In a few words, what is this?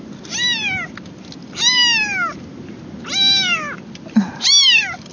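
kitten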